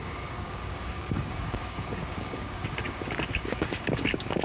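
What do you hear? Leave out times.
A dense, rapid clatter of many sharp knocks.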